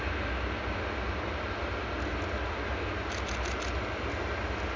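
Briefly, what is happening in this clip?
Boeing 747-400 jet running steadily during pushback, with a constant high whine over a low rumble.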